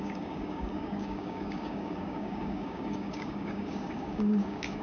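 Instant noodles being slurped and chewed, with wet mouth sounds and small clicks over a steady low hum. A brief low hum is heard about four seconds in.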